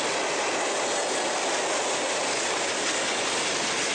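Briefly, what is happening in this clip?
A mixed freight train's cars rolling past at speed: a steady rumble and clatter of steel wheels on the rails, with a high wheel squeal that comes and goes.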